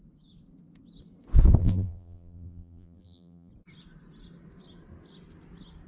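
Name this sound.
songbird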